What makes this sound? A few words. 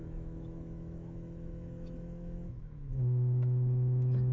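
car engine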